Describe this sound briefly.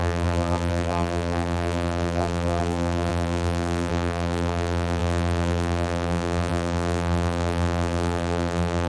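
Steady, loud roar of the Niagara River rapids rushing toward the falls, with faint voices of people nearby.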